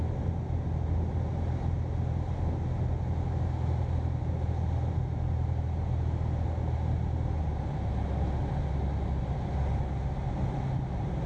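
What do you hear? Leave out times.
Light-aircraft piston engine and propeller running steadily at low power during the landing and ground roll, heard as a deep, even drone.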